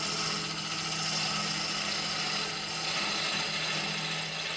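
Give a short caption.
Omega Stubby 750 wood lathe running while a gouge cuts the inside of a spinning willow-and-resin bowl: a steady hum with the hiss and scrape of the tool on the wood.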